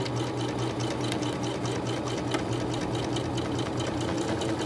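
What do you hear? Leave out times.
Domestic sewing machine stitching a quilt in ruler-work quilting.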